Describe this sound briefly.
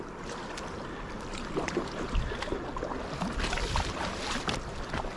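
River water rushing and splashing around an inflatable kayak running a small riffle.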